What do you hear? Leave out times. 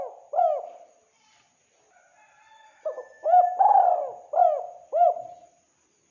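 Spotted dove cooing: seven short phrases of several low coos each.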